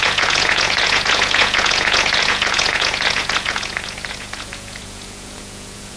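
Audience applauding with dense, crackling claps, fading out about four seconds in and leaving a steady tape hiss with a faint low hum.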